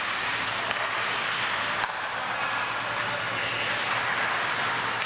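Steady ice-rink noise during a hockey game, an even rushing din with a low steady hum under it, broken by one sharp knock about two seconds in.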